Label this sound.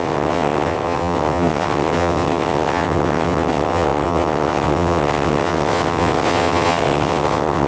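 noise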